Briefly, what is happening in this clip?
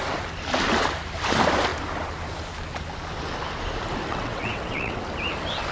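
Steady rushing hiss of aquarium water and aeration over a low pump hum.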